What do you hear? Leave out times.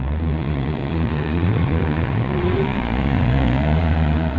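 Fire service van pulling away with its engine running.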